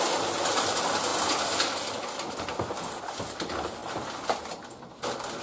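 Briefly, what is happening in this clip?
Whole coffee beans pouring from a bag into the bean hopper of a Philips EP1200 automatic coffee machine.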